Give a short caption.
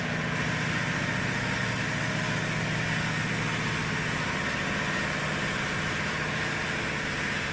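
Glue-spraying laminating machine for non-woven cotton composite running: a steady, even machine hum and noise from its motors and drive.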